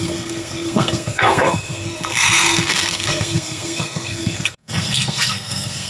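Light metallic clinks of a steel ladle at a gas stove, and a brief hiss about two and a half seconds in, while oil heats in the ladle for a tadka.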